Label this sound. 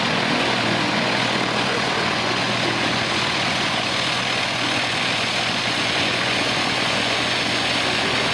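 light aircraft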